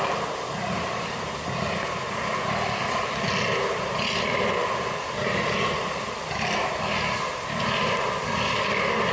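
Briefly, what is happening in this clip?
Fallow deer bucks groaning in the rut.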